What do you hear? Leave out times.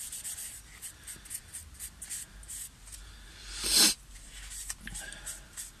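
Folded paper towel rubbed quickly back and forth over a small fluted wooden float body, working sealer into the grooves. The result is a faint, rapid scratchy scrubbing.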